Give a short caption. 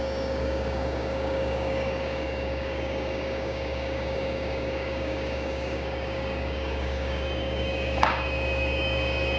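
SawStop table saw running, its blade cutting through a melamine-faced board as part of a scoring cut made to prevent tear-out.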